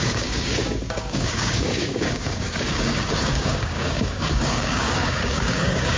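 Packing peanuts rustling and shifting as hands dig through them around a plastic clamshell package: an irregular scratchy rustle with scattered small clicks.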